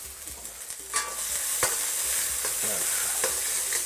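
Garlic, ginger and peppers sizzling in hot oil in a wok, stirred and tossed, with a utensil scraping and clicking against the wok. The sizzle gets louder about a second in.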